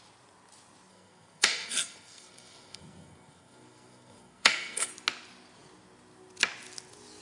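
Chef's knife chopping through a small zucchini and knocking sharply on a plastic cutting board, three hard chops a couple of seconds apart with lighter taps following.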